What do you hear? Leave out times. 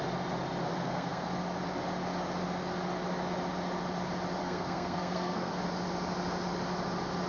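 Class 158 diesel multiple unit's underfloor diesel engines running steadily beside the platform.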